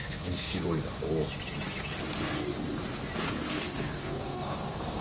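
Steady high-pitched drone of summer insects, with faint voices of people talking in the background.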